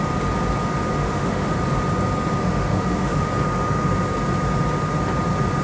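Steady electric fan noise from the repair bench, a low rush and hiss with one constant high-pitched whine running through it.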